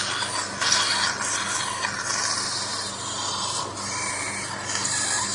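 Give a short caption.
Continuous scratchy rubbing and rustling noise, with irregular scrapes and a steady low hum underneath.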